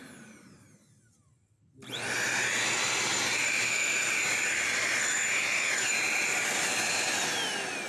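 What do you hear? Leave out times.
Handheld vacuum cleaner motor running with a fairly loud, high whine.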